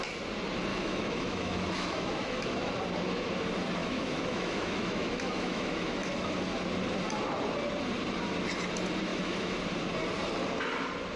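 Restaurant din: a steady hum of background voices and air conditioning, with a few sharp clicks of a metal fork and spoon against a plate, the loudest near the end.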